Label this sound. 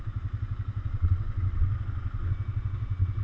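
ATV engine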